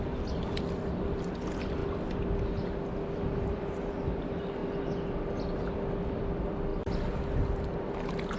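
A motor running steadily: a constant hum at one pitch under an even rushing noise.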